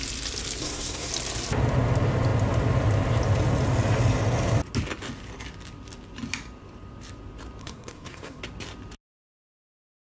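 Rice-flour bread rolls frying in hot oil: a steady sizzle for about five seconds. After that, quieter light scraping and tapping as a fried roll is rolled in kinako sugar on a plate, then silence near the end.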